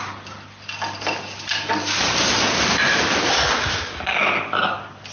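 Scattered light clinks and taps of parrots moving about their metal cage, perches and steel feed bowl, with a few brief soft parrot sounds after about four seconds.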